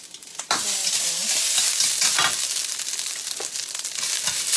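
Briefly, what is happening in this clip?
Garlic fried rice sizzling in a stainless steel skillet while a metal spatula stirs and scrapes it, with sharp clicks of the spatula on the pan.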